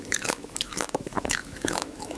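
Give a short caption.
Close-miked biting and chewing of spicy marinated raw crab (yangnyeom gejang): a dense stream of small crunches and crackles as the thin, brittle shells break and the meat is chewed.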